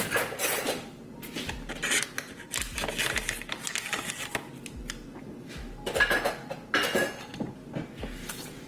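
Kitchen clatter: dishes and utensils knocking and clinking, in irregular clicks and knocks, with a couple of louder ones about two-thirds of the way through.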